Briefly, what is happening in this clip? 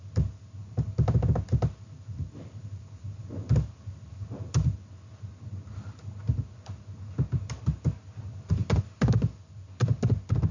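Computer keyboard typing: irregular keystrokes in short runs with pauses between them.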